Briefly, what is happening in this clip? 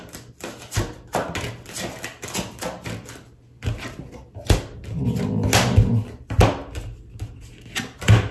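A deck of tarot cards being shuffled by hand: long runs of quick card clicks, easing off briefly a couple of times.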